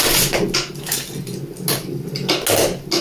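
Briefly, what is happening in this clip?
Plastic toy train carriages and track cracking and crunching under stiletto heels: irregular sharp snaps and crunches.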